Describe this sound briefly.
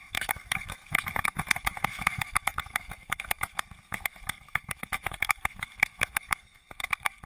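Mountain bike rattling and clattering as it rolls fast over a rough dirt trail: a dense, irregular run of knocks and clicks from the bike and its camera mount, over a steady low rumble of wind on the microphone.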